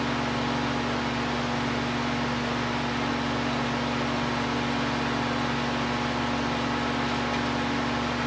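Steady machine hum with a constant hiss and a low drone, unchanging throughout, like a running fan or blower.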